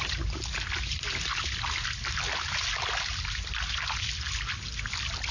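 Bare feet squelching and splashing through wet mud and shallow puddles, an uneven run of wet steps, over a steady low rumble.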